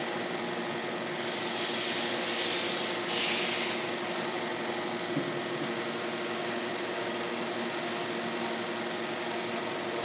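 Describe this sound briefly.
Vertical milling machine engraving lettering into a metal plate.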